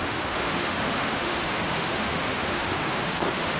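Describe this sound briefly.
Steady rush of a rocky mountain stream tumbling in small cascades over boulders.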